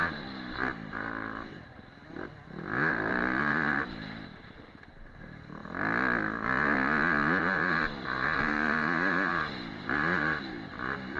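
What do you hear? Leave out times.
Dirt bike engine heard close up from the bike, revving up and falling back over and over as the rider accelerates, shifts and slows over a rough track. A couple of sharp clicks cut through the engine sound.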